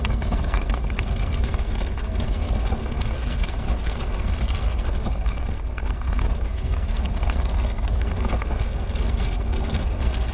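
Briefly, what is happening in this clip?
Steady wind rush and road noise from a convertible driving with its top down, with a heavy low rumble of wind on the microphone.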